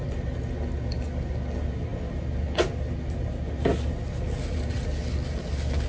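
Close-up wet mouth sounds of eating: chewing and sucking food off the fingers, with two sharp smacks about three and four seconds in, over a steady low hum.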